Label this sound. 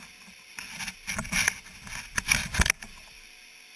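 fish splashing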